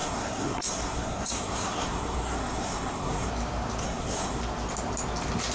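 A few scattered soft clicks and crackles over a low steady hum: the small sounds of eating at a table, chewing and handling the paper fries wrapper.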